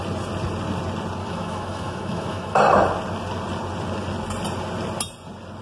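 Kitchen utensils and cookware clinking and knocking, with one sharp, loud clank about two and a half seconds in.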